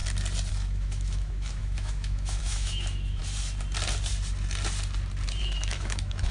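Plastic courier mailer being torn open and crinkled by hand as a package is unwrapped, with a steady low hum underneath.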